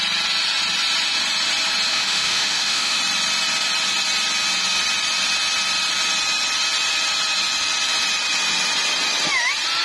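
DeWalt brushless cordless hammer drill driving a self-drilling roofing screw into steel angle bar, its motor giving a steady high whine under load. The pitch dips briefly near the end, then picks up again.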